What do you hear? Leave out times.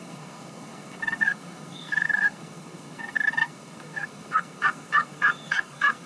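Turkey calling: three separate notes.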